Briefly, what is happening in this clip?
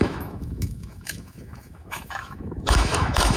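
Gunshots at a shooting range, fired in two quick strings.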